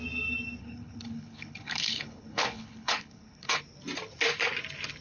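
An anar fountain firework burning out: a faint fading hiss, then a string of sharp crackling pops, about six over three seconds, the loudest near the end.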